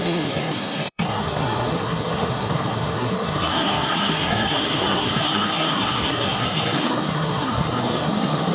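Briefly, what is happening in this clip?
Roll-fed paper printing press running steadily as the printed web feeds over its rollers.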